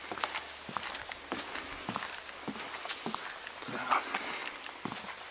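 Footsteps on a wooden plank boardwalk: faint, evenly spaced footfalls, about two a second, as the walker goes along the planks.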